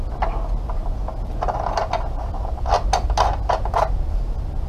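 Socket wrench running the nut onto a motorcycle's rear wheel axle: a string of short, irregular metal clicks and scrapes, mostly in the second half.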